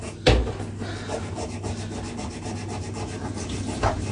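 Cloth rubbing and wiping inside a small part from a Linkert M74B carburettor as it is cleaned, with one sharp click about half a second in.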